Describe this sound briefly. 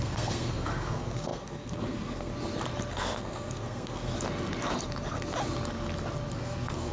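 Maltese mother dog licking and chewing at her newborn puppy and its birth membranes, making irregular wet smacks and clicks.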